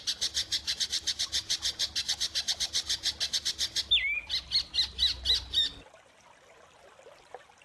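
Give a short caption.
Songbird calls: fast, harsh rattling phrases of many rapid notes, the rough 'tembakan kasar' shot calls used to train songbirds.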